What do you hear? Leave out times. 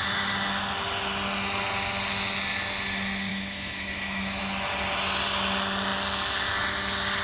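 Large scale RC Hughes MD 500D model helicopter flying low passes.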